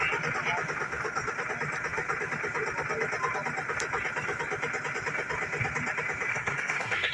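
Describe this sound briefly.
A vehicle's engine running steadily at idle.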